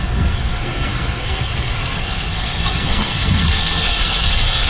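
Steam locomotive getting under way from a station, with a steady low rumble and a hiss of steam that builds up from about halfway through, and one low exhaust beat near the end.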